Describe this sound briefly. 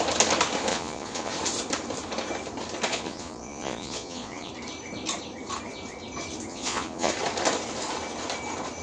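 Rustling, scraping and clicking of electrical wires and a flat plastic piece being worked by hand at a ceiling electrical box, in three louder spells with small clicks between.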